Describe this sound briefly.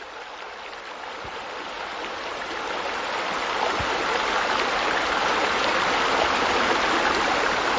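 Running, splashing water of a fountain pool, with water spilling over walls.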